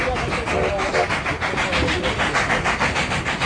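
Narrow-gauge steam train heard from an open passenger car: a rapid, even beat from the working locomotive and its cars running over the rails, with a brief voice about half a second in.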